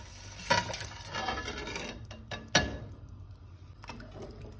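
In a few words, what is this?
cooking pot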